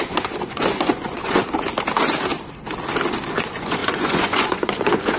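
Clear plastic packaging and a cardboard box crinkling and rustling as they are pulled open by hand: a dense run of crackles, with a brief lull about two and a half seconds in.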